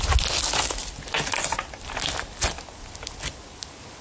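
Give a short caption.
Hands squeezing and stretching a clear slime with glitter and small beads mixed in.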